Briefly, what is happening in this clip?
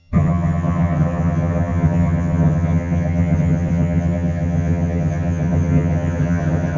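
Houseboat engine running steadily with a low, even rumble, heard from on board.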